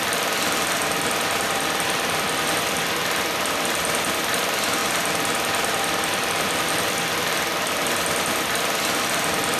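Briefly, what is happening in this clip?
Metal-caged electric table fan running, a steady hum with a few fixed tones over an even hiss.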